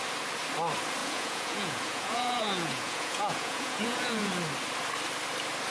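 A man humming short wordless 'mm' sounds, about one a second, most of them falling in pitch and a few rising, over the steady rush of a river.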